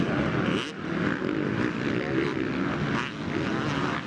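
Several racing motorcycle engines at full throttle, their pitches rising and falling as the bikes accelerate and back off.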